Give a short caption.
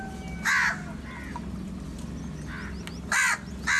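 House crows cawing over a steady low hum.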